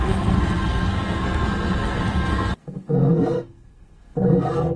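Milling machine running as it cuts a 4140 chromoly steel bar, a steady machine noise that stops abruptly after about two and a half seconds. Two shorter sounds from hand work at a bench vise follow, about a second apart.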